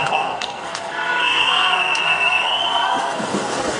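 Murmur of a crowd in an indoor swimming arena. From about one and a half seconds in, a single steady high whistle sounds for nearly two seconds: the referee's long whistle calling the backstroke swimmers into the water.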